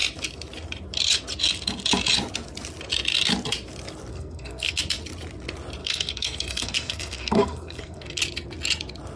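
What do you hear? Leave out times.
A snap-off utility-knife blade scraping a lump of dry white clay in short runs of scratchy strokes, with pauses between them and a few sharp ticks.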